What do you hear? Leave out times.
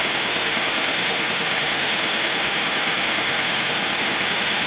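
Stuart Score twin-cylinder model mill engine running on compressed air on a test run after its rebuild, a steady hissing run of exhaust air and moving parts.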